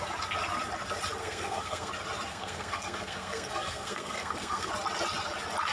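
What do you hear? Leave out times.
Irrigation water running steadily along a flooded field furrow.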